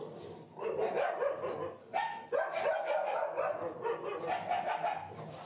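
Several dogs barking and yipping in a fight, the calls coming in quick, overlapping runs with only brief breaks about two seconds in and near the end.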